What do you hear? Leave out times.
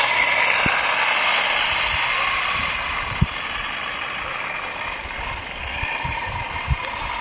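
Kyosho Dirt Hog RC buggy driving across an ice rink.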